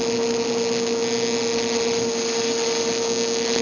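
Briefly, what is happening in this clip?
AC TIG welding arc on an aluminum bike frame: a steady high buzz over a wide hiss.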